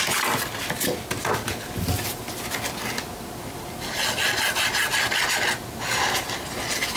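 Paper being handled with a few light taps, then the nozzle of a liquid glue bottle dragged across the back of a sheet of patterned paper, a scratchy rubbing in two stretches, the longer one about halfway through.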